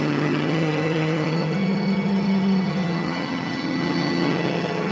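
Keyboard playing long held chords that change every second or two, over the noise of a large crowd.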